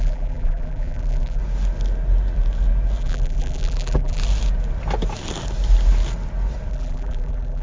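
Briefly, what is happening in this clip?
Low steady rumble of tyre and road noise heard inside the cabin of a Tesla Model 3 rolling slowly across a parking lot.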